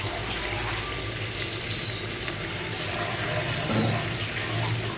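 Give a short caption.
Chilli and coriander paste frying in oil in a clay pot, a steady sizzle.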